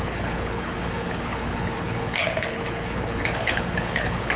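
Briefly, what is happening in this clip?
Ice cubes being dropped into a glass tumbler, clinking against the glass and each other in a quick irregular series, several hits leaving a short glassy ring.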